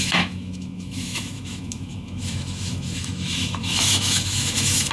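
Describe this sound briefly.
Hands handling a hardback book: pages riffled and turned with papery rustling, and hands rubbing against the cover, broken by scattered sharp knocks and clicks.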